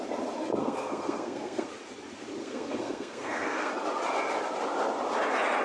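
Container wagons of a freight train passing, steel wheels running on the rails, with a sharp knock about half a second in.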